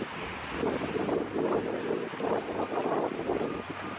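Gusty wind buffeting a handheld camera's microphone, a loud rough rush that swells and dips.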